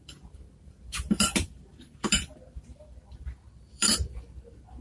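A few short, sharp clinks of a spoon against dishes: a quick cluster of them about a second in, one more just after two seconds, and the loudest about four seconds in.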